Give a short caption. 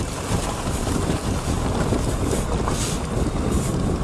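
Wind buffeting the microphone and tyres rumbling over a rutted dirt trail as an e-bike rides along, with frequent small knocks and rattles as the bike jolts over bumps.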